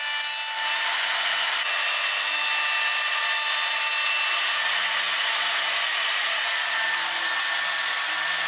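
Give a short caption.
CNC router spindle cutting wood.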